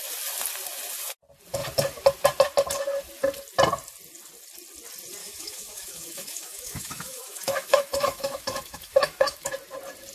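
Diced onion sizzling in clarified butter in a wok while a wooden spatula stirs it; after a brief cut the sizzle is fainter, and a wire spider skimmer clicks and scrapes against the pan in two bursts as the onion is lifted out.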